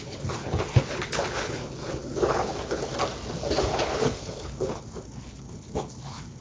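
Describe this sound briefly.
Hand rummaging through foam packing peanuts in a cardboard shipping box, with irregular rustling and scattered knocks.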